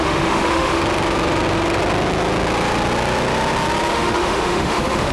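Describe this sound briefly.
Go-kart engine heard from onboard, running hard under race conditions.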